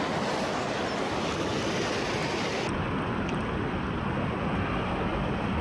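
A river running high and fast with snowmelt runoff, its water rushing in a steady, even wash. About three seconds in, the highest part of the hiss drops away.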